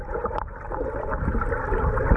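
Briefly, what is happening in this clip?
Muffled gurgling and rushing of creek water heard through a camera held underwater, with irregular knocks and brief dips in level.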